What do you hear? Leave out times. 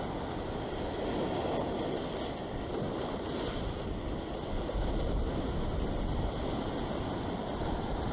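Surf washing and breaking over a rocky sea shelf, a steady rush of water. Wind buffets the microphone.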